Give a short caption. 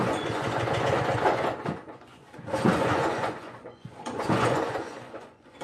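Small push-mower engine, converted to run on fuel vapor, being pull-started again and again.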